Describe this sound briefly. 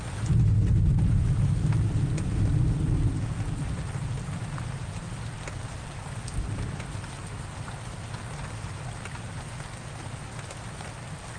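Steady rain falling.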